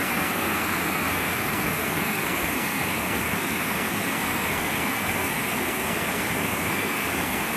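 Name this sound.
creek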